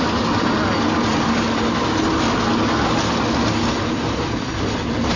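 Large wheeled plastic bin loaded with scrap metal being pushed over a rough concrete floor. Its wheels give a steady rattling rumble, and the metal pieces inside clatter.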